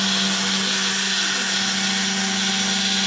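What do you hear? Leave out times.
CNC router spindle running at steady speed while a small end mill cuts a slot in foam board: a constant motor hum with several steady higher tones over a hiss.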